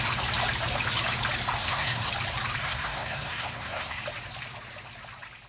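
Water trickling steadily in a small indoor terrarium pond, fading out over the last couple of seconds.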